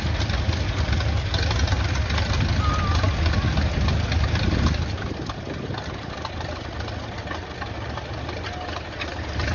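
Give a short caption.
Allis-Chalmers 6-12 tractor engine idling with a steady low pulsing beat.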